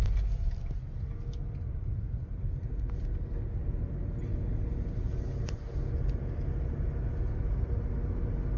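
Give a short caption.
Steady low rumble of a car driving, road and wind noise, with a few faint clicks.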